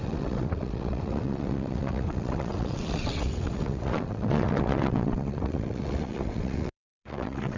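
Steady road and engine noise of a moving vehicle, with wind buffeting the microphone. The sound cuts out completely for a moment about six and a half seconds in.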